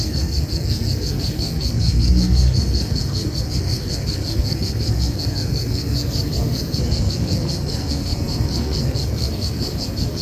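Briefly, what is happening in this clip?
Insects trilling in a steady, rapidly pulsing, high-pitched chorus that never breaks, over a low background rumble.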